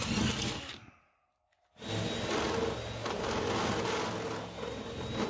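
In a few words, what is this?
power tool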